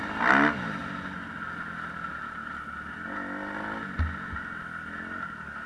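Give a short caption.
Kawasaki KX250F's single-cylinder four-stroke engine through an FMF Megabomb header and 4.1 RCT silencer, heard from the rider's helmet, revving up and falling back again and again as the bike accelerates along the trail.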